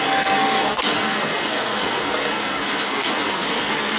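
Gravy simmering in a pan, a steady bubbling hiss, as cornflour slurry is spooned in to thicken it; a single clink about a second in.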